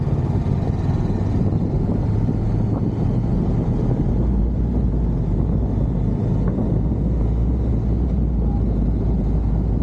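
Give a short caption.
Honda Rebel 500's parallel-twin engine running steadily at cruising speed as the motorcycle rides along, with a continuous rushing noise above it.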